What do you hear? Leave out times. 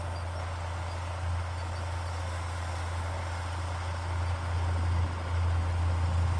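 Komatsu D53P crawler bulldozer's diesel engine working under load as the blade pushes soil, a steady low drone.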